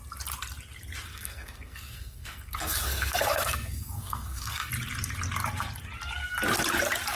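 Water poured from a plastic measuring cup into a metal kadhai of sugar, splashing and trickling onto the sugar to start a sugar syrup. It is louder about three seconds in and again near the end.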